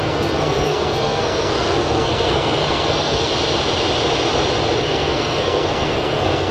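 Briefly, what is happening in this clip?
Steady jet aircraft engine noise, loud and unchanging, with a faint high whine on top.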